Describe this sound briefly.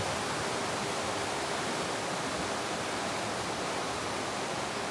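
Mountain stream rushing over rocks, heard from the road above as a steady wash of water noise. A brief low bump.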